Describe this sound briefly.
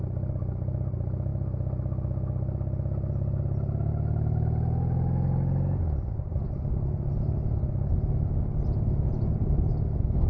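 1996 Honda CMX250C Rebel's parallel-twin engine running under way, climbing in pitch as it accelerates.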